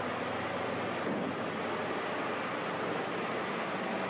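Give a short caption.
Liebherr T 284 diesel-electric mining truck running as it drives slowly, a loud even rush with a faint low hum underneath.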